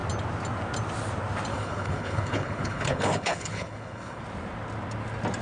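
Lid of a diamond-plate metal trailer tongue box being unlatched and opened, with a short cluster of sharp knocks about three seconds in, over a steady rushing background noise.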